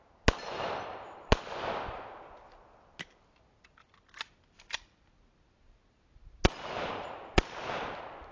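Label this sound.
pistol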